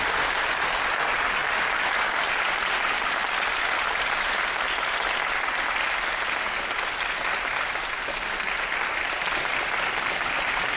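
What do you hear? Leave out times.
Audience applauding steadily after a mandolin orchestra performance ends.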